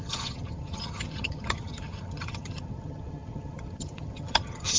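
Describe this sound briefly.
Close-up eating of breaded fried chicken dipped in ranch: crunchy bites and wet chewing, with many short crackles scattered throughout. A steady low hum runs underneath.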